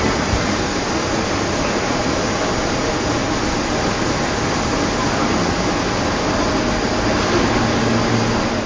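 Steady background hum and hiss of a machine hall, with faint indistinct chatter, fading out quickly near the end.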